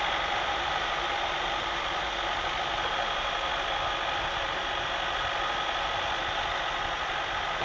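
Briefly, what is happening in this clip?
Steady cabin noise of a Citroën Nemo 1.3 Multijet turbodiesel van cruising in fifth gear: a constant hiss of tyres on a wet road over a low engine hum.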